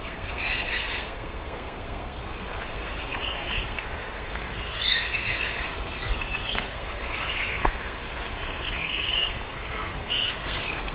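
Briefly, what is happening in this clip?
Tropical forest ambience.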